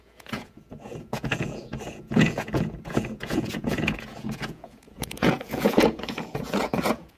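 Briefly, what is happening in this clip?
Plastic nut being turned by hand onto the threads of a plastic bulkhead fitting set through the wall of a plastic storage bin: irregular rubbing, scraping and small knocks of plastic on plastic.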